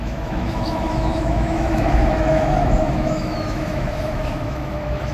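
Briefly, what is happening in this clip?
Small birds chirping again and again in the background over a steady low hum.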